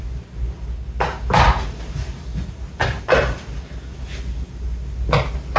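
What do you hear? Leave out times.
Scattered short knocks and rustles of kitchen things being handled and set down on a counter while bread dough is worked, over a faint low hum.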